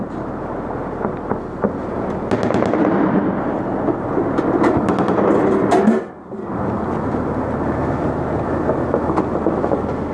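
Two short bursts of fire from an M2 .50-calibre heavy machine gun, about two and a half seconds apart, with a few single cracks around them, over the steady running of an armoured vehicle's engine.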